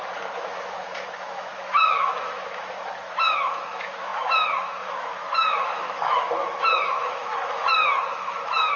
Stamsund, Norway
Recording from the fishing harbour of Stamsund.
Lofoten, Norway, 1 April 2009